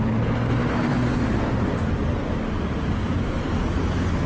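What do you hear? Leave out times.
Street traffic noise with a steady low hum of engines.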